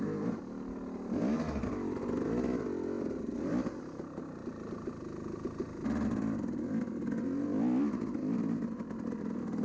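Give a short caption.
Enduro dirt bike engine running under changing throttle as it is ridden over rough trail, the pitch rising and falling.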